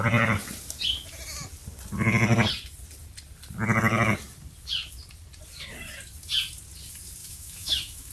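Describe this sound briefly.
Ewe giving four short, low bleats to her newborn twin lambs, the soft calls a ewe makes to bond with lambs just after birth.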